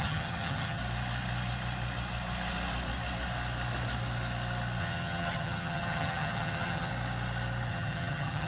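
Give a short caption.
Komatsu D20A crawler bulldozer's diesel engine running steadily as the dozer pushes soil.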